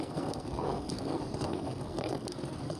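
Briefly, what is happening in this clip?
Mountain bike rolling over a dirt and loose-rock trail: tyres crunching on gravel and stones, with frequent sharp rattles and knocks from the bike jolting over bumps, under a steady rush of wind on the camera microphone.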